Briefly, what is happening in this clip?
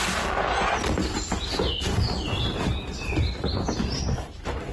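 Soap-soaked yellow sponges squelching as hands squeeze them in a basin of thick foam, with foamy water streaming and dripping back into the basin. Clusters of short, high, falling chirps come and go several times.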